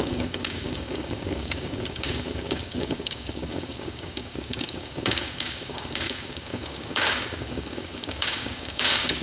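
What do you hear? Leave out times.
Crackling fire.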